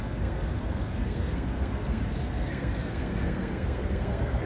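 Outdoor city street ambience: a steady low rumble with a few faint high chirps.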